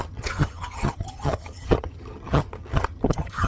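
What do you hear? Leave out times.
Close-miked biting and chewing of hard frozen ice: a dense run of crisp, irregular crunches.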